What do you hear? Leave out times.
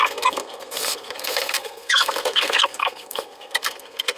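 Irregular clicking, scraping and rustling of hand work with tools and parts, with no motor clearly running.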